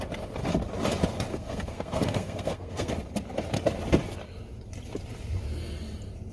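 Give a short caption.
A person chewing and biting fast food close to the microphone, with a steady low hum underneath.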